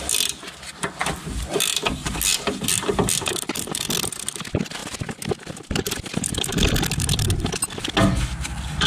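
Ratchet spanner clicking in quick runs as the 17 mm nut is wound off a van's front anti-roll bar drop link, with a louder metallic clack near the end.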